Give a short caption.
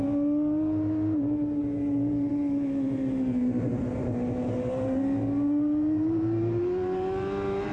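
Onboard sound of a BMW S1000RR's inline-four racing engine at high revs under wind rush.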